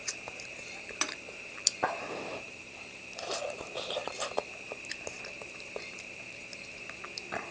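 A person eating duck blood and enoki mushrooms in broth with chopsticks and a metal spoon: slurping and chewing, with small clicks of the utensils. There are louder slurping stretches about one and a half seconds in and again about three seconds in.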